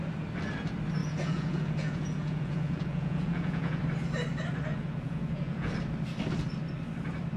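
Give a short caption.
Interior sound of a Volvo B7L bus's Volvo D7C six-cylinder diesel engine.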